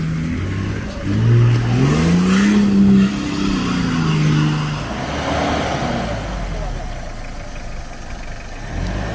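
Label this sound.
car engine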